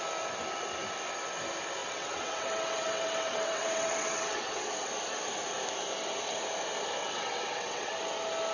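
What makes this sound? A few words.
hair dryer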